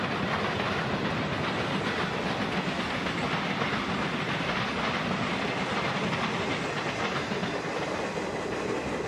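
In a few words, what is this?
freight train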